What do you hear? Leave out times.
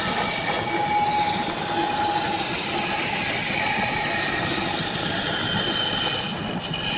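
Bandsaw running and cutting along a curved line through a thick rough-sawn board: a steady machine hum under the rasp of the blade in the wood.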